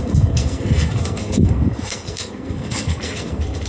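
Toy poodle rooting through crumpled A4 paper balls with its nose, searching for hidden treats: scattered paper crinkles and light clicks, with a few dull low thumps, the loudest about one and a half seconds in.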